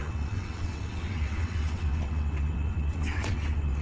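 A person doing burpees on an exercise mat, with one sharp slap about three and a half seconds in, over a steady low rumble and a faint steady high tone.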